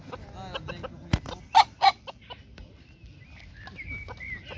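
Cochin rooster clucking in short calls, the two loudest close together about two seconds in, with a sharp knock just before them. A thin wavering higher tone comes in near the end.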